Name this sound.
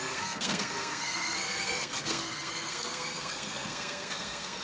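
ride-on toy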